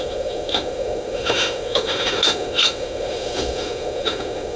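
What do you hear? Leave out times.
Light clicks and taps of aluminium parts being handled as a front panel is fitted back onto an aluminium PC case.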